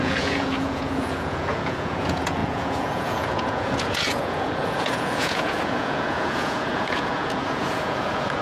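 Steady hum inside an Amtrak sleeper car, with a few scattered clicks and knocks, the sharpest about four seconds in.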